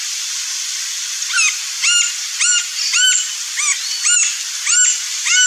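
Green-barred woodpecker calling: a series of eight clear notes, each rising and falling in pitch, about two a second, starting about one and a half seconds in.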